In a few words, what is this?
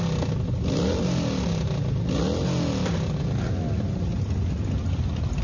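motorcycle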